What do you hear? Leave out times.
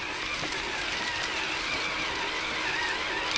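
Electric motor and gear whine of a Vanquish VS4-10 RC rock crawler, rising and falling in pitch as the throttle changes, with a few scattered ticks.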